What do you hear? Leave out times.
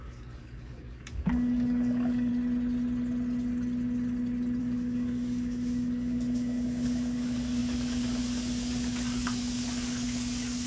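Repti Zoo 10-litre high-pressure reptile misting system switched on.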